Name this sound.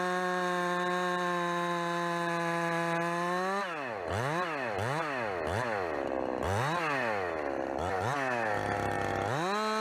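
chainsaw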